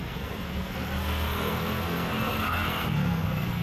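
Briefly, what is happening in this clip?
Steady roadside traffic rumble from passing road vehicles.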